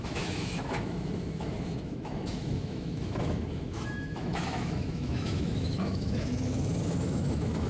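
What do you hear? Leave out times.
Kitchen-towel rewinding line running.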